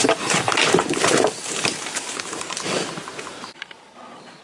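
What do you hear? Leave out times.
Lioness growling in irregular bursts while attacking a kudu. The bursts come in loud clusters separated by quieter gaps.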